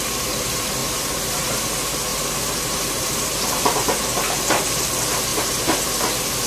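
Spinach filling cooking in a stainless steel pot on a gas stove: a steady hiss of steaming and sizzling, with a few faint light taps around the middle.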